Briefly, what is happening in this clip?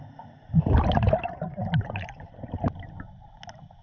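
Scuba diver breathing through a regulator underwater.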